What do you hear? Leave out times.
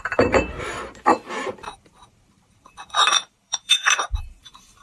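Ceramic tableware clinking: a speckled mug and saucer knocked and set down in a series of sharp clinks.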